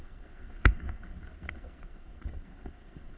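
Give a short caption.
Snowboard sliding and carving over chopped-up, tracked snow, its edge scraping in swells of hiss, with low wind rumble on the GoPro microphone. Sharp clicks and knocks run throughout.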